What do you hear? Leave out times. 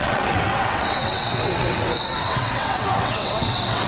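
Live gym sound at a basketball game: many overlapping voices from players and spectators echoing in a large hall, with a basketball bouncing on the hardwood floor. Several short high squeaks come through at intervals.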